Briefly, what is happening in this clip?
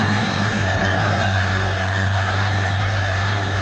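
USRA B-Modified dirt-track race car's V8 engine under racing load, heard from inside the cockpit: a loud, steady drone that rises and dips only slightly through the turns.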